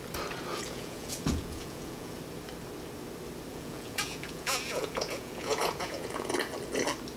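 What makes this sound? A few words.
dishes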